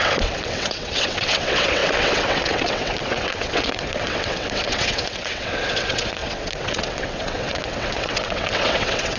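Campfire crackling: irregular sharp pops and snaps over a steady hiss.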